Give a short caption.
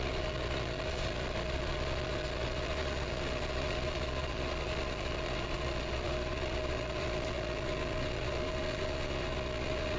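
An engine running steadily at idle: a constant low drone with a steady whining tone over it, unchanging throughout.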